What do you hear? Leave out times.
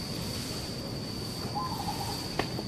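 Outdoor ambience of a steady high-pitched insect drone.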